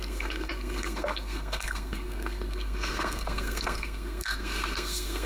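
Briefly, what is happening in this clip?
Toothless man chewing and gumming slices of pork belly, with soft wet mouth smacks and a few scattered clicks.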